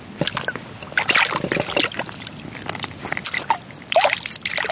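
Water sloshing and splashing in bursts in a drilled ice-fishing hole as a crappie is lowered in and released, with some dribbling.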